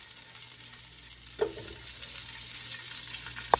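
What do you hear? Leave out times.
Steady sizzling hiss as onion pieces go into an aluminium pressure cooker pot.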